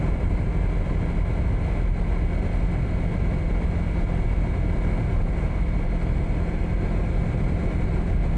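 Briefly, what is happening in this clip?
Honda PCX160 scooter's single-cylinder engine running steadily at cruising speed, heard on board while riding.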